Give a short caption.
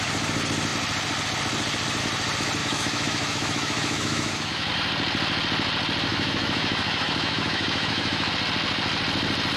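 Band sawmill running, its blade sawing lengthwise through a trembesi (rain tree) log with a loud, steady machine noise.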